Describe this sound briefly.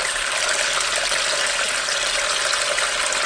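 Insect chorus with steady high-pitched trilling.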